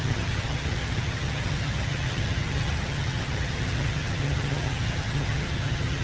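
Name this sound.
fountain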